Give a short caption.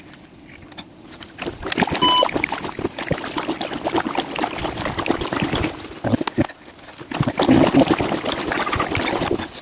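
Kayak paddle strokes in calm canal water: blades dipping and pulling, water splashing and dripping off them, with a few sharper knocks.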